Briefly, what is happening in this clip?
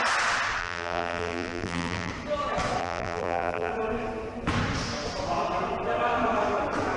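Basketball bouncing repeatedly on an indoor gym court, with sharp thuds throughout, as players' voices call out across the hall.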